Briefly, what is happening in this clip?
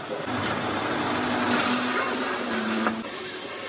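CNC plasma cutter's torch cutting steel sheet.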